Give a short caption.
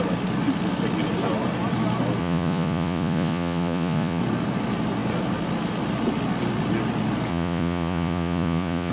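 Steady engine hum of idling vehicles.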